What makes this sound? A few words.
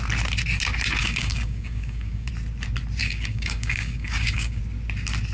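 plastic bag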